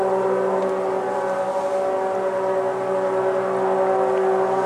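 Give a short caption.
Several ship horns sounding together in long, steady, overlapping blasts of different pitches.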